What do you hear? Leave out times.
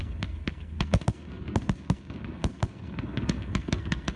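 Fireworks display.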